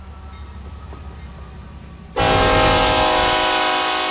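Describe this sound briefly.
Diesel locomotive horn on a GE AC44C6M passing close by.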